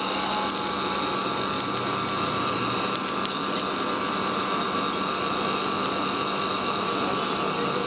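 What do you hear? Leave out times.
A coal forge fire blown hard by an air blower gives a loud, steady rushing hum with a few held tones.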